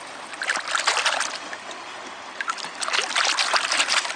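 A hand swishing a pebble through shallow river water to rinse it, splashing in two bouts, about a second in and again near the end, over the steady wash of the river.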